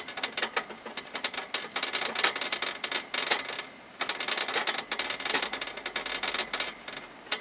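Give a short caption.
Hamster gnawing on the metal wire bars of its cage: a rapid, irregular clicking rattle with a few short pauses.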